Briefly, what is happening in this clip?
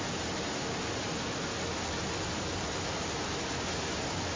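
Steady, loud roar of engines and rushing air inside a military transport aircraft's cabin with the jump door open, with no change throughout.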